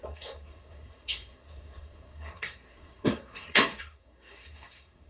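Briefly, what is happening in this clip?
Metal spoons and chopsticks clicking against bowls and a metal tray table while two people eat, in scattered light clinks.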